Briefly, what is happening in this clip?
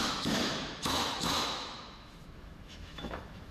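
Hammer blows on metal parts of a ZF 16S 221 truck gearbox during assembly, each blow ringing briefly.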